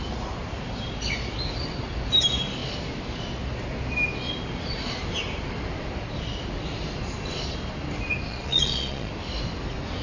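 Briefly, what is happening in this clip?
Steady low background rumble with scattered short bird chirps and tweets, plus a few sharp ticks.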